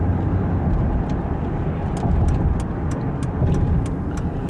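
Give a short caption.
A Dodge Ram pickup's 5.7-litre Hemi V8, heard from inside the cab, running steadily on the road.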